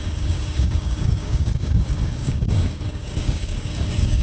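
Blizzard wind buffeting the microphone: a loud, uneven low rumble that gusts up and down.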